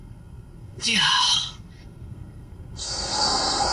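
A man's breathy, falling 'yeah' about a second in. From about three seconds in, a steady high chirring of insects begins.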